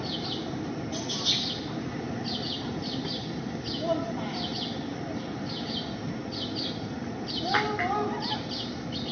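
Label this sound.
bird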